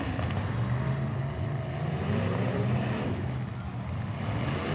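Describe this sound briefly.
Several demolition derby cars' engines running and revving up and down over and over, a loud, continuous mass of engine noise.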